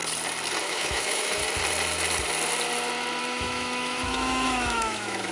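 Electric mixer grinder dry-grinding roasted urad dal, sesame seeds, dried red chillies and curry leaves into powder in its steel jar. It starts suddenly, runs at full speed with a loud rattling whir, then its pitch falls as the motor slows near the end.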